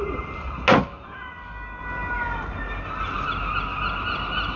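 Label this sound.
sketchbook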